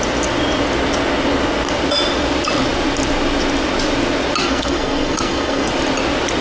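Eating utensils clinking against bowls and dishes during a meal: a scattered series of light, sharp clinks, the loudest about one and a half seconds in and again past the middle, over steady background noise.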